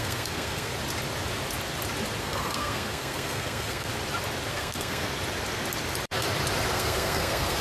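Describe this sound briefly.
Steady hiss of rain.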